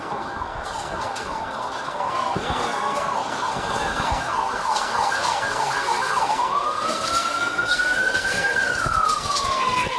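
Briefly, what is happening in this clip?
Emergency vehicle siren.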